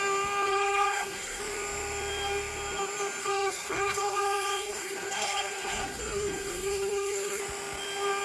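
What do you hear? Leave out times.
Table-mounted router spinning a 5/16-inch roundover bit with a steady high whine, the cutting noise swelling and easing as the edges of small wooden pieces are fed past the bit.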